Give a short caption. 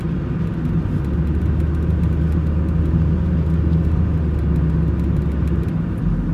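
Steady low engine and road rumble heard inside the cabin of a moving car.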